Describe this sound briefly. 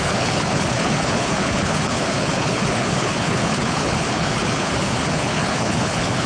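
Steady rushing of muddy flash-flood water surging down a creek channel.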